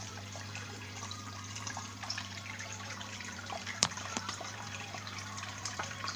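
Marine aquarium water circulating: trickling and bubbling water over a steady low pump hum, with one sharp click about three and a half seconds in.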